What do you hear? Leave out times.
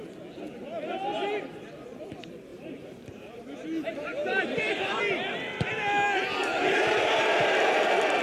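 Football crowd.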